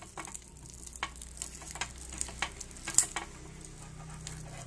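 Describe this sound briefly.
Metal spoon stirring clear slime made with Rinso liquid detergent in a bowl: irregular clinks and scrapes of the spoon against the bowl.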